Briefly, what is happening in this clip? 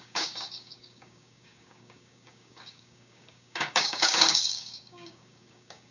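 Plastic baby activity toy handled by a toddler.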